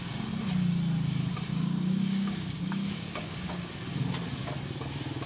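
Noodles and an egg sizzling on a large flat steel wok while a spatula scrapes and taps against the metal, over a low hum.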